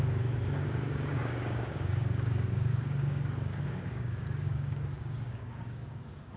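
Low steady hum of a running engine, fading away about five and a half seconds in.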